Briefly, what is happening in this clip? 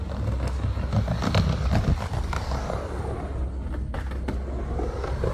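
Skateboard wheels rolling down a megaramp and across its quarter pipe.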